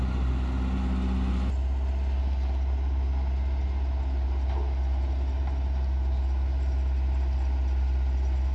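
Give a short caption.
BOMAG BW 211 D-40 single-drum road roller's diesel engine running steadily with a strong deep hum as the roller drives over a dirt road to compact it.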